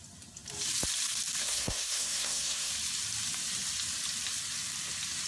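Chopped onions dropped into hot olive oil in a frying pan, bursting into a loud, steady sizzle under a second in: the oil is now hot enough to fry them. Two sharp knocks come early in the sizzle as the onions are stirred with a spatula.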